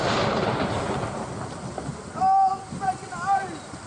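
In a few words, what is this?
artillery gun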